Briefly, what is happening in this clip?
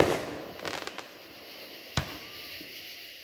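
Aerial fireworks shells bursting.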